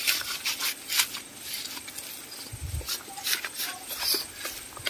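Fingers mixing a spice marinade on a banana leaf: faint, irregular rustling and squishing, with a brief low bump about three seconds in.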